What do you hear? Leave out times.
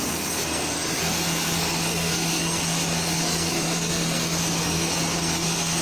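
Vertical CNC panel machine (Putsch Meniconi Alucenter 4016) milling grooves in a white composite panel: the high-speed spindle and cutter run with a steady thin whine over the rush of dust extraction.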